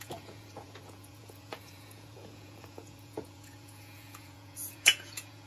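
A ladle or spoon working through the cooked paya in its pot, with scattered soft clicks and one sharp clink against the pot about four and a half seconds in, over a steady low hum.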